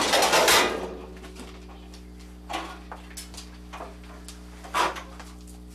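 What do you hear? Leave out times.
Radiator support and grille assembly of a 1981 Ford Bronco clattering and scraping as it is pulled loose from the front of the truck.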